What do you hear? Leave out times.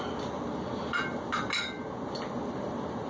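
Metal dumbbells clinking and rattling through a set of chest flyes: scattered sharp clinks.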